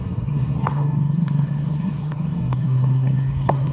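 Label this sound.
cricket bat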